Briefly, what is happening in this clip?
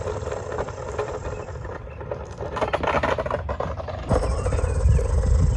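Electric 3D-printed RC streamliner car running on asphalt: motor whine and tyre noise over wind rumble on the microphone, across several short cuts.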